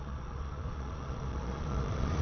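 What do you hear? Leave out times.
A train passing.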